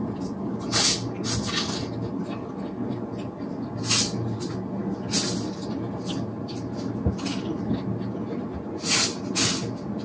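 Eating sounds at the table: a handful of short crunches and rustles of food and lettuce leaves being handled and bitten, two close together near the end, over a faint steady low hum.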